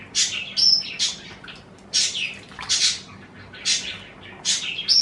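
Small birds chirping in the background, short high chirps repeating about every half second to a second.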